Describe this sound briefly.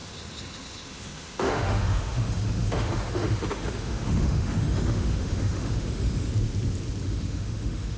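Thunderstorm: rain falling with low rumbling thunder.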